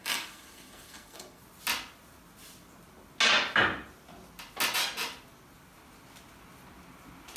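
A hand pressing and rubbing a ball of yufka dough on a flour-dusted glass tabletop: a series of short brushing scrapes, the loudest about three seconds in.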